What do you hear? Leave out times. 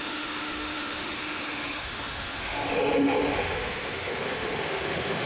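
A rug-cleaning machine's motor spins up and runs steadily with a loud rushing noise like a vacuum.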